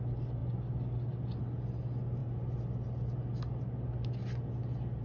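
Steady low hum and faint room noise, with a few light ticks scattered through.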